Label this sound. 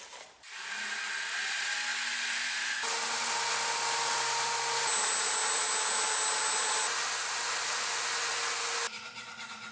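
file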